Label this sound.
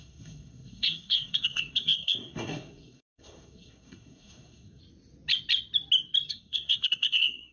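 bulbul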